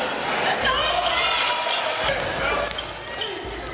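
Live basketball game sound in a gym: voices of players and spectators echoing in the hall, with a basketball bouncing on the court.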